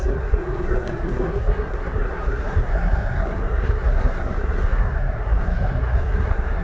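Wind rushing over the microphone of a fat bike rolling fast down asphalt, over the rolling noise of its 4-inch Schwalbe Jumbo Jim tyres. A faint hum rises slowly in pitch as the bike picks up speed.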